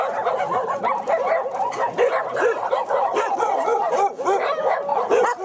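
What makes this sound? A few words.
dogs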